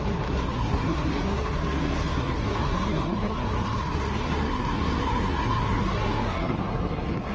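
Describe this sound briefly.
Rental go-kart engine running hard at lap speed, heard from the driver's seat with wind rushing over the camera.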